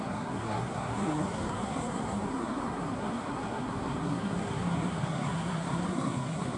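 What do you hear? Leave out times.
Heavy diesel engines and road traffic.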